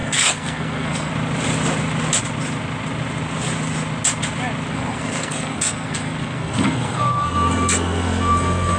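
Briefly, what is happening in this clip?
Steel shovels scraping and knocking into a sand pile and on concrete, with wheelbarrows clattering, in irregular sharp strokes.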